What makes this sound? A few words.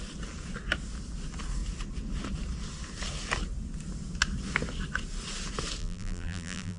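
zipper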